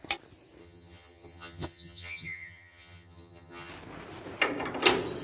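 A small bird sings a fast trill of short, high, falling notes for about two and a half seconds. Near the end comes a louder metallic rattle and scrape as a padlock on a wooden door is handled.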